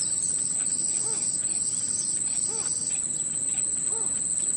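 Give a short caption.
Steady high-pitched insect trilling, like a cricket.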